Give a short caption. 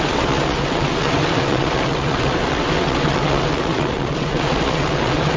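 Heavy rain pelting a car's roof and windshield, heard from inside the cabin as a loud, steady hiss, with the steady low hum of the moving car underneath.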